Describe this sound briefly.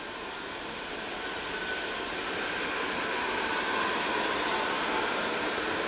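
SJ X2000 electric train accelerating away past the platform: wheels running on the rails under the whine of its traction inverters, growing louder as it gathers speed. The loudest part.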